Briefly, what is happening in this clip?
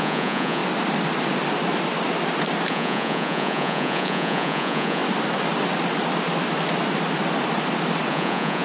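Steady rush of creek water flowing over a shallow rocky riffle, with a few faint ticks.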